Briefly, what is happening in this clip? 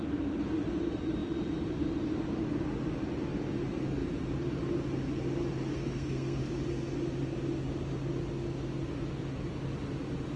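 Air India Boeing 787's jet engines at taxi idle, a steady rumble and hum.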